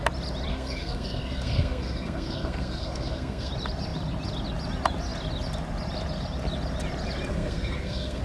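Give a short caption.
Outdoor ambience: dense, continuous high chirping over a steady low rumble, with a few sharp isolated clicks.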